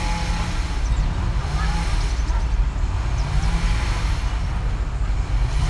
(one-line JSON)
{"title": "all the mornings of the ... - aug 6 2013 tuesday 07:06", "date": "2013-08-06 07:06:00", "latitude": "46.56", "longitude": "15.65", "altitude": "285", "timezone": "Europe/Ljubljana"}